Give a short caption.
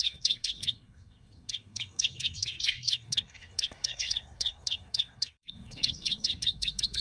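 Caged bar-winged prinia (ciblek) singing continuously.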